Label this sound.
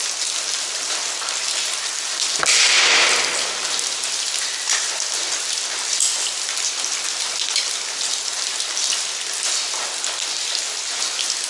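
air rifle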